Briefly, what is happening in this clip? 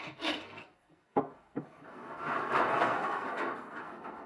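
Metabo SPA 1200 chip and dust extractor's motor humming.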